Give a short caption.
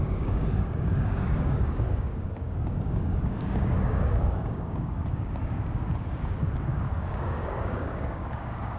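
Road traffic: vehicles passing on the road alongside, one after another, over a steady low rumble.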